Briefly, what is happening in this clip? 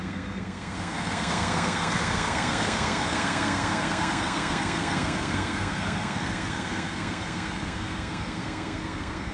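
Diesel multiple unit trains.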